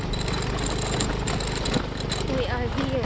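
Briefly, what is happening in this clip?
Small motorcycle ridden at road speed, its engine and the wind on the microphone making a steady low rumble.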